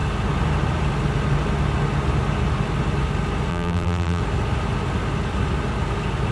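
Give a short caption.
Mitsubishi Fuso Aero King double-decker bus driving through town, its diesel engine and road noise heard inside the upper-deck cabin.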